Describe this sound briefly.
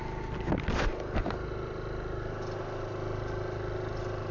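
GY6 four-stroke single-cylinder scooter engine running while riding, with road and wind noise.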